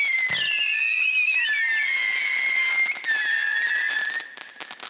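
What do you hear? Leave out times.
Fantazia 'Whistling Willy' 64-shot firework barrage.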